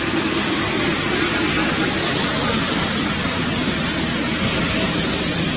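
Steady rushing background noise with no distinct calls or knocks.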